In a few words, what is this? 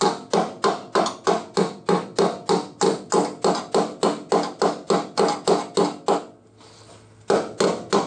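torch, hammer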